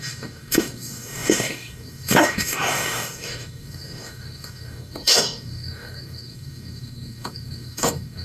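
A few scattered light knocks and clicks, the loudest about a third of the way in and just past halfway, as a bolt is worked by hand into the strut rod bushing on a 1965 Corvair's rear suspension. A faint steady high-pitched tone runs underneath.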